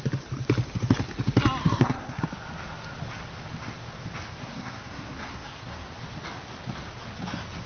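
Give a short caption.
Hoofbeats of a horse galloping on grass turf, irregular thuds coming and going, with voices in the background.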